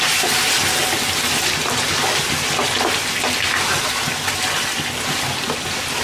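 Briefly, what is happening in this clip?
Boiled beef and its masala sizzling in hot mustard oil in a non-stick kadai.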